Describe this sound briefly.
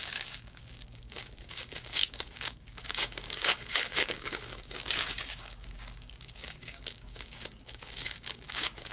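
Trading-card pack wrappers being torn open and crinkled by hand, with cards rustled and stacked.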